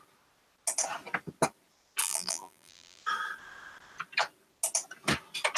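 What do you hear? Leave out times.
Computer keyboard keystrokes and mouse clicks, short and irregular.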